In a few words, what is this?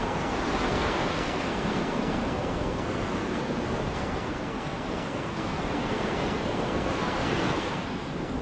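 ocean waves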